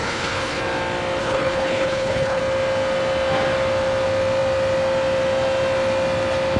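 Steady mechanical hum with a constant tone over a low noise haze, and a single sharp click near the end.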